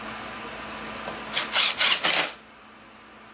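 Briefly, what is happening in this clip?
Ryobi cordless impact driver with a star bit running a screw into the plastic wheel-well liner.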